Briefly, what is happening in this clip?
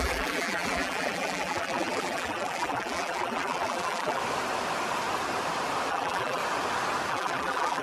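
Shallow river running over a rocky bed: a steady rush of water.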